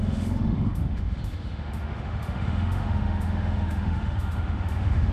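Motorcycle engine running as the bike rides along, a steady low drone that eases off briefly about one and a half seconds in.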